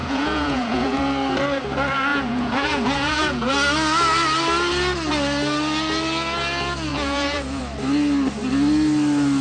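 Kawasaki ZX-12R inline-four motorcycle engine in a Fiat 500 race car, revving high. Its pitch climbs and falls again and again as the car accelerates and slows through a cone slalom.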